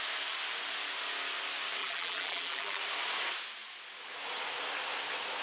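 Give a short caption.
Supercharged engine of a modified pickup pulling truck running hard at full throttle while dragging a weight-transfer sled.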